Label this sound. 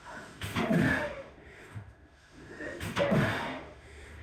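breathing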